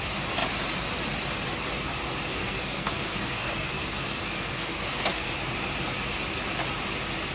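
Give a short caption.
Automatic 18-head rotary bottle washing machine running.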